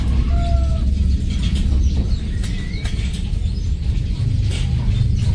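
Small metal hand trowel scraping and poking through loose soil and roots in short, irregular scratches, with birds chirping a few short calls in the background and a steady low rumble underneath.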